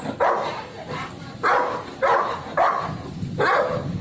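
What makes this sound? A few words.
dog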